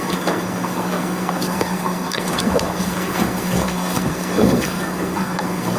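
Ragdoll cats play-wrestling over a fabric banana toy: soft scuffling and rustling as they bite and paw at it, with scattered sharp clicks, the loudest about two and a half seconds in and again about five and a half seconds in. A steady low hum runs underneath.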